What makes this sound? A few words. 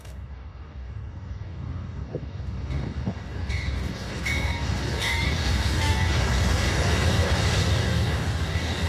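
passenger train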